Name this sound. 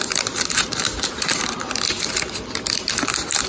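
card wrapper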